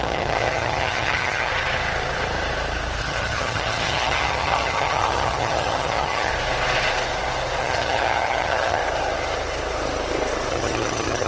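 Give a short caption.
Lifeliner 3 air ambulance helicopter, an Airbus H135 with a fenestron tail rotor, hovering low and flying off.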